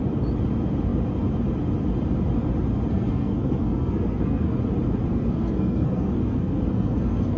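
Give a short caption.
Steady cabin noise of an Airbus A320 in flight, heard from a window seat beside the wing: the low, even rumble of the jet engines and airflow.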